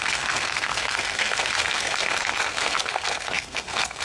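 Dirt and small stones being shaken through a homemade wire-mesh sifter, a dense, steady patter of many small clicks and rattles as soil sifts down to cover a buried trap.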